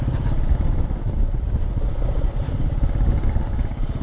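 Royal Enfield Meteor 350's single-cylinder engine running steadily at cruising speed under the rider.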